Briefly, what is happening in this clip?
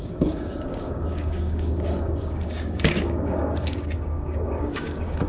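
Knocks and light clicks of a bicycle wheel and tubeless tire being handled.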